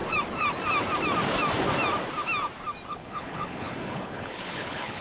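Ocean surf washing on a beach, with a bird calling in a quick repeated series, about four calls a second, that fades out about halfway through; the surf carries on more quietly.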